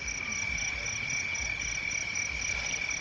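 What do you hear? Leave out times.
Night chorus of crickets and other insects: one high, steady trill running on unbroken, with a higher, evenly pulsing trill over it.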